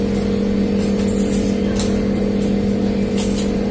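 Steady low background hum running evenly throughout, with a few faint light clicks as a spoon scoops from a small plastic spice jar.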